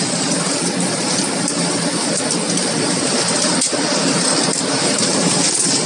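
A bus running along a road, heard from inside the cab: a steady low engine and road drone with scattered rattling clicks.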